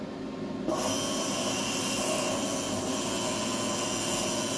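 775 DC ball-bearing motor, the high-RPM 'agriculture' type with an internal cooling fan, switched on about a second in and then running steadily at full speed on 12 V with nothing on its shaft: an even whine with a rush of air from the fan.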